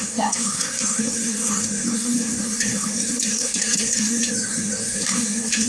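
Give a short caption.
Scattered short metallic clicks and taps from hands and tools working a new alternator onto its mounting bracket, over a steady background noise with a low hum.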